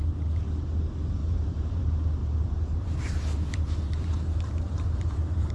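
Steady low rumble, with a few faint clicks and a brief rustle about three seconds in.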